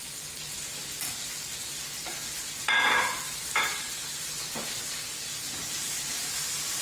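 Sockeye salmon fillet and squash sizzling in olive oil in frying pans: a steady hiss that grows a little louder near the end. A sharp clank with a brief ring about three seconds in, and a few lighter knocks, come from utensils being set down and used.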